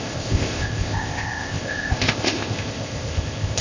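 A few brief splashes in shallow water as a fish caught in a gill net is handled and thrashes, the loudest a little over two seconds in. A faint bird call sounds in the background about a second in.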